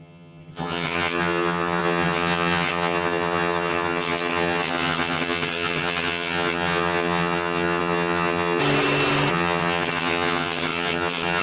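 Hoover Tempo Widepath upright vacuum switched on about half a second in, its motor whine rising quickly to a steady high pitch. It runs steadily with its brush roll on carpet, then starts to wind down right at the end.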